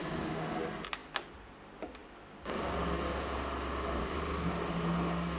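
Milling machine running steadily. It cuts out suddenly about a second in, two sharp metallic clinks ring out in the quieter gap, and the machine starts running again at about two and a half seconds.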